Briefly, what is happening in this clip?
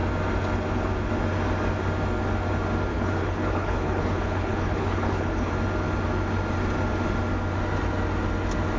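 New Holland C185 compact track loader's diesel engine running steadily, powering a hydraulically driven snowblower that is throwing snow, heard from inside the cab as an even, loud low drone.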